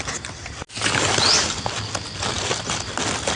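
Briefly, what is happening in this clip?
Dry leaf litter rustling and crackling under hands and a knife blade as wild mushrooms are dug out and picked.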